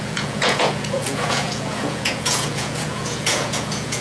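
Scattered clicks and knocks of utensils and pans being handled, over a steady low hum.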